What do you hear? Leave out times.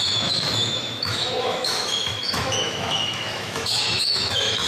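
Basketball bouncing on a hardwood gym floor, with many short, high sneaker squeaks from players cutting and defending, echoing in a large gym.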